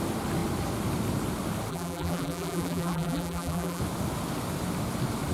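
Steady low outdoor background rumble, even throughout, with no bird calls standing out.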